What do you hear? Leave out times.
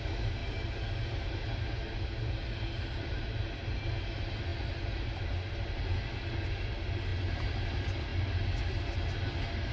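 Empty coal hopper cars of a CSX freight train rolling past at trackside: a steady, unbroken rumble of steel wheels on rail.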